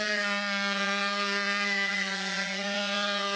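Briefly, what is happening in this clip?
HART 20V cordless oscillating multi-tool fitted with its stock blade, plunge-cutting a wooden board: a loud, steady motor hum whose pitch sags under load and lifts briefly a few times as the load eases.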